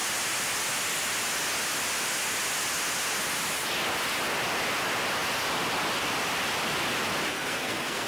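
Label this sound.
wind noise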